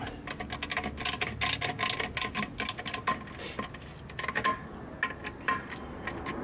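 Screwdriver driving the screw that fastens a Weber Q grill's burner tube to its igniter bracket: an irregular run of small metallic clicks and ticks, with a few sharper clicks about four and five seconds in.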